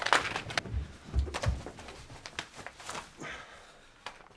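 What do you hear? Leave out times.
Knocks and thumps of furniture and movement as a seated man jumps up to confront another man.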